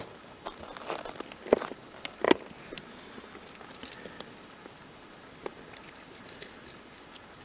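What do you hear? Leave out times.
Gloved hands digging in clay and broken rock of a quartz vein: soil crumbling and small stones clicking and knocking.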